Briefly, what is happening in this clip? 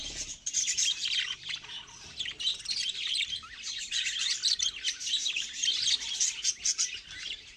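Budgerigars chirping and chattering without pause in fast, high-pitched twitters.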